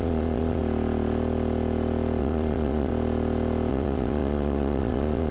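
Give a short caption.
GenMax 4600i fuel-injected inverter generator engine running under a rising electrical load.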